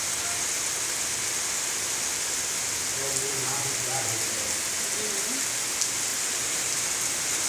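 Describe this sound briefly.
Steady rain falling on a flooded open plot, drops hitting standing water in a continuous even hiss.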